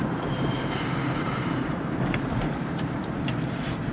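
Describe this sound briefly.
Car driving on a town road, heard from inside the cabin: a steady mix of engine and tyre noise.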